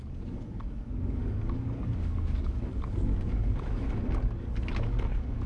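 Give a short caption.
Isuzu Trooper 4x4 driving over a rough dirt track. A steady low engine and road rumble runs throughout, with scattered knocks and rattles as it bumps along.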